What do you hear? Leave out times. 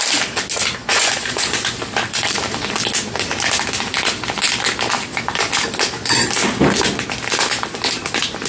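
Plastic sachet of instant coffee mix crinkling as it is shaken and squeezed in the hands while its powder is poured out. The crinkles are dense and irregular and keep going throughout.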